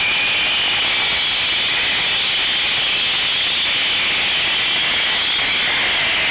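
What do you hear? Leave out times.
Concrete saw cutting through a concrete slab.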